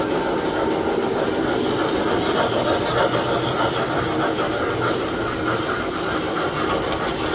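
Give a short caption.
Tinplate model trains running on metal track: a steady whir of electric motors and gearing with the fast clatter of wheels over rail joints.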